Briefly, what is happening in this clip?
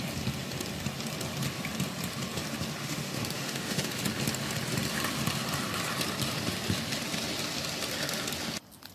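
Model train rolling past on sectional track: the rumble builds as it approaches.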